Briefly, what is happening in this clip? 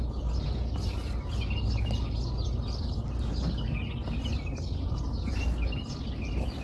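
Small birds chirping over and over above a steady low outdoor rumble, with a few faint clicks as a spatula works dough in a plastic tub.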